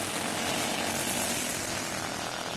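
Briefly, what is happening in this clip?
Engines of several minidwarf race cars running on a dirt oval, a continuous mixed drone of small engines.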